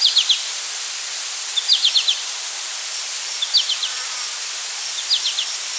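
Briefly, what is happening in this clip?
Insects calling.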